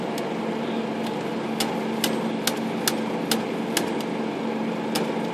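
Smith Corona Skyriter portable typewriter's carriage mechanism ticking, a sharp click about twice a second, as the carriage is worked by hand. A steady low hum runs underneath.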